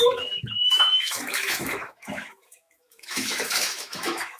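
Shallow bathwater splashing and sloshing as a hand scrubs a small wet Maltese puppy in a bathtub, in two spells with a short pause between. A thin high whine sounds during the first second.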